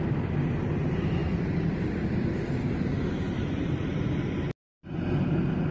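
Heavy diesel engine running steadily with a low, even rumble; it breaks off for a moment about four and a half seconds in and then carries on.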